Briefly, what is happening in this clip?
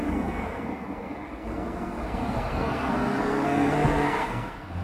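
Cycling-race team support cars driving past one after another, their engines running and accelerating with rising pitch.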